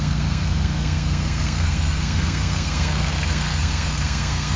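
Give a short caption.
Pressure washer running steadily: an engine drone under the hiss of high-pressure water on concrete.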